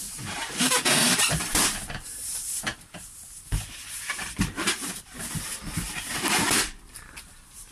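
Rubber balloon squeaking and rubbing as it is squashed under someone sitting on it, then bursting with a loud pop about one and a half seconds in. A second sharp crack comes about six and a half seconds in.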